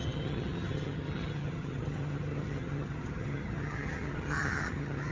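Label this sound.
crow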